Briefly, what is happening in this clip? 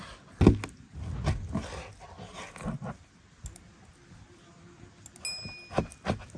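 Irregular clinks, clicks and knocks of objects being handled.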